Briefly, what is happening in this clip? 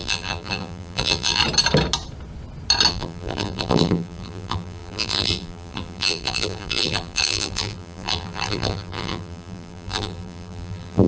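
Steel flange nuts and bolts being loosened with a wrench and taken off by hand.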